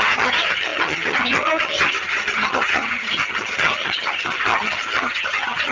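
A room full of children applauding: many hands clapping quickly and unevenly at once, with a few voices calling out among the claps.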